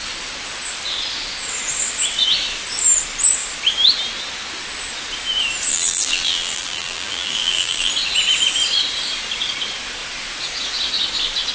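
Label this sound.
birds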